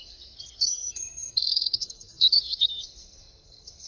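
A songbird chirping and singing: short high whistled notes and a rapid trill. It grows loud about a second in and fades toward the end.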